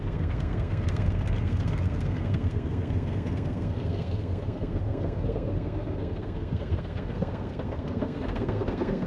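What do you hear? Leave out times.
Automatic tunnel car wash heard from inside the car: water spray and soapy wash brushes scrubbing across the windshield and body, a loud steady rush with a heavy low rumble.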